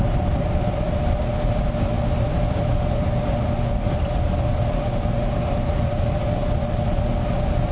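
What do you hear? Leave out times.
Water pouring over a river dam's concrete spillway, a loud, unbroken rush, with a steady machine hum held at one pitch throughout.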